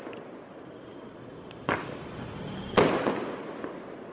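Fireworks exploding in the distance: two sharp bangs about a second apart, the second the louder, each trailing off in a rolling echo, with faint crackling between.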